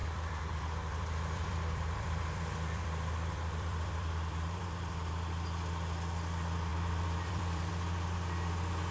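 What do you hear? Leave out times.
Komatsu D53P crawler bulldozer's diesel engine running steadily under load while it pushes earth with its blade, a constant low drone.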